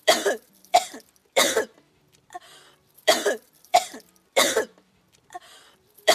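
A woman coughing hard in fits: three coughs, a gasping breath, three more, another breath, and one more cough near the end.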